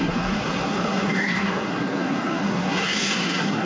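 Ducted FPV quadcopter's motors and propellers whirring, the whine rising and falling in pitch with two throttle punches, a small one about a second in and a louder one about three seconds in.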